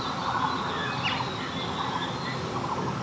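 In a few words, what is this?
bird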